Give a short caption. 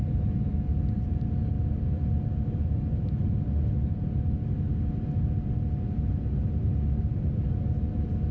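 Inside the cabin of a Boeing 787-8 climbing after takeoff: the steady rush of airflow and the Rolls-Royce Trent 1000 engines at climb power, with a steady whine held throughout.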